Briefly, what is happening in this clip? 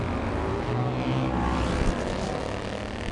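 Classic 500 cc racing motorcycles passing at speed under hard acceleration, one after another, their open exhausts loud. The engine note of each bike drops in pitch as it goes by.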